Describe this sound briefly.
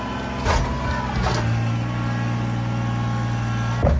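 Kubota BX23S compact tractor's three-cylinder diesel engine running steadily while it shoves a junk fiberglass boat hull across the grass.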